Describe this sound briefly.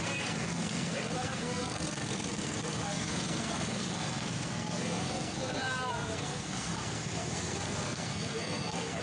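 Busy street ambience: people talking in the background over steady traffic noise.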